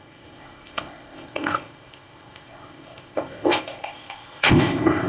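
Cookware and utensil clatter at a stove: a few light clicks and knocks, then one louder clank about three-quarters of the way through that fades over about a second.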